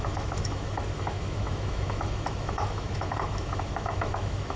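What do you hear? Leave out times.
Scattered light clicks and taps against a glass clip-top jar as cooked rice and fish are layered into it by hand, over a steady low hum.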